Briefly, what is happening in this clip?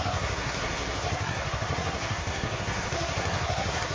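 Ursus C-335 tractor's diesel engine running steadily and loud, hauling a disc harrow.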